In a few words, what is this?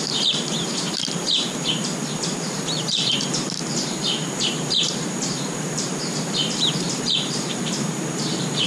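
birds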